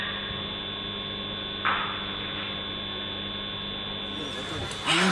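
Steady electrical mains hum on a security camera's audio track, with a short burst of hiss about one and a half seconds in. Near the end it gives way to louder noise and a raised voice.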